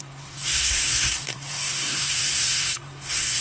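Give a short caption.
A small electric power tool running.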